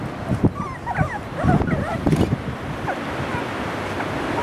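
Three-week-old springer spaniel puppies whimpering and squeaking: many short, high squeaks that bend up and down in pitch, over wind rustle on the microphone.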